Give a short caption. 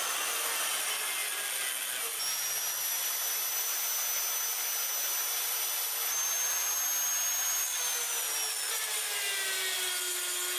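Handheld rotary tool with an abrasive disc grinding a brass piece held in a vise.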